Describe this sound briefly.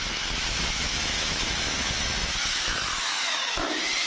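Corded electric hand drill boring holes into window and door frames for termite treatment.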